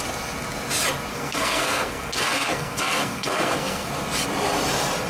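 A putty knife scraping and smearing two-part epoxy paste across a sheet of paper to mix it. About four scraping strokes come between a half and three seconds in, then fainter rubbing.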